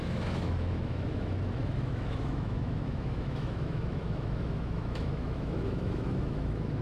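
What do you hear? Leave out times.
Steady low rumble of a motorbike ride along a city street, the bike's engine mixed with the road noise of passing scooters and traffic.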